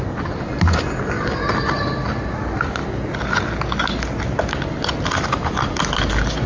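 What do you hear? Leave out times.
Small plastic doll toys and packaging handled close to the microphone: irregular light clicks and taps.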